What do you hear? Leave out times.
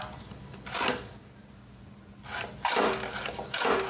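Scattered handling noises: light clicks, taps and rustles from hands on the engine and its paper tag, over a faint steady hum.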